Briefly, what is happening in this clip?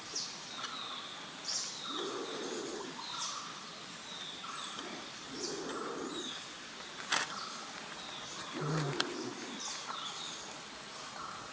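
Forest birds calling.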